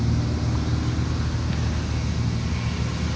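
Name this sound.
motor hum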